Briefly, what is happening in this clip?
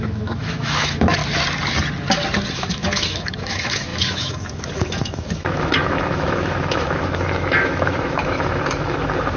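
Fish braising with sugarcane in an aluminium pot: a steady sizzle and bubbling, with a metal ladle stirring and clinking sharply against the pot.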